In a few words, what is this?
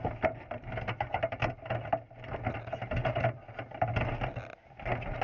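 crab trap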